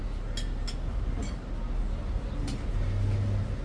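Forks and spoons clink against plates and bowls several times, in short sharp taps. Under them runs a steady low rumble of street traffic.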